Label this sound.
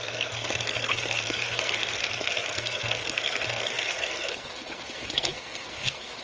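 water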